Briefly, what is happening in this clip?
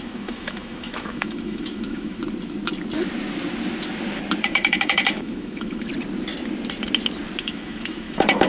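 A run of food-preparation sounds without speech.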